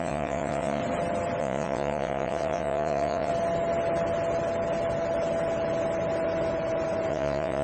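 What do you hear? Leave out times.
Electric aircraft motor spinning on a test stand: a steady high whine of two tones over a broad rush.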